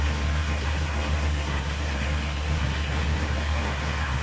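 2013 Camaro SS's LS3 V8 idling steadily, a low even hum with no change in pitch.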